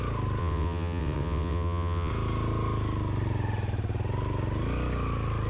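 Small Yamaha motorcycle engine running at low revs as the bike rolls slowly over a rocky dirt track. Its pitch dips about four seconds in and picks up again a second later as the throttle is eased and reopened.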